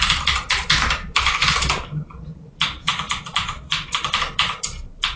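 Typing on a computer keyboard: quick runs of keystrokes, with a short pause about two seconds in.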